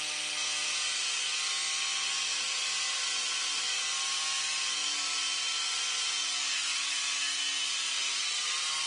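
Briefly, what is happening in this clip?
Angle grinder with a wire brush running continuously, scouring flaking paint and rust off a steel lawnmower deck.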